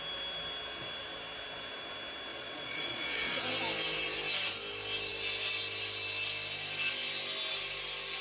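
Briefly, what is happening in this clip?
A Makita cordless circular saw runs with a steady whine.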